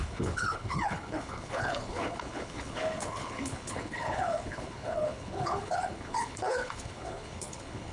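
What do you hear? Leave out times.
Giant schnauzer puppies whimpering and squeaking in many short high calls.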